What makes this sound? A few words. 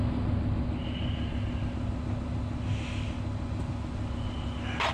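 machine hum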